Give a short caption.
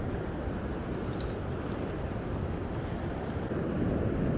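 Madison River current rushing steadily, with wind buffeting the microphone.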